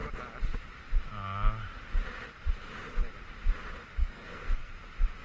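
Low, muffled thumps about twice a second, picked up through a chest-mounted action camera, with a short hum of a man's voice about one and a half seconds in.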